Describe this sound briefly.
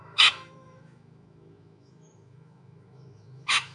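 Asian glossy starling (cucak keling) giving four short, loud calls.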